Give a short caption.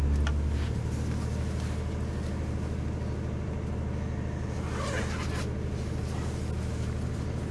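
Passenger train running noise heard inside the carriage: a loud, steady, low engine hum as a diesel multiple unit pulls away under power.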